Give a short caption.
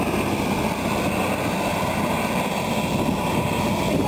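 Helicopter running with its rotor turning, a steady engine whine over the rotor noise that holds at an even level throughout.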